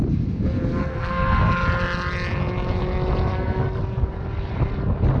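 Hillclimb race car's engine passing at speed, loudest about one and a half seconds in, its note sliding a little lower as it moves away. Wind buffets the microphone throughout.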